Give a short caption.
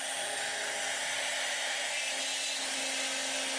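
CNC router spindle with a 1/8" single-flute compression bit cutting full-depth through 3/4" plywood in one pass, a steady high whine over dense cutting noise.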